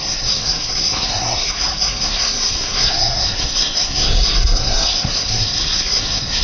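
Early-morning insect chorus: a steady high-pitched shrill, with a short low call repeating about every two seconds and faint higher chirps over it. A brief low thump about four seconds in.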